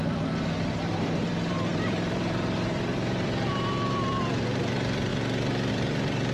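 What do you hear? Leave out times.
Dune buggy engine revving up.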